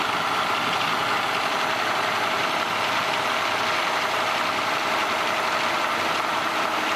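Cessna 210D's six-cylinder piston engine and propeller running steadily at low power as the plane rolls out along the runway after landing.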